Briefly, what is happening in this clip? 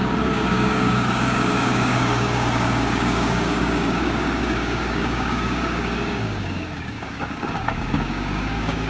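Case IH tractor's diesel engine running steadily under load as it drags a rear-mounted box blade over dry ground.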